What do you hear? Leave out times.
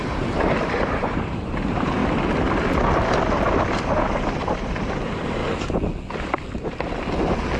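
Wind rushing over the microphone with tyre and trail noise from a mountain bike riding down a trail, swelling and easing irregularly with a couple of brief lulls.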